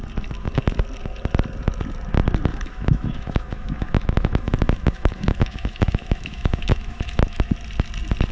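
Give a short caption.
Underwater crackling.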